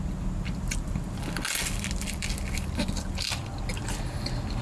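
Biting and chewing a crunchy thin-crust pepperoni pizza: a few short crisp crunches, the loudest about one and a half seconds in, over a steady low hum.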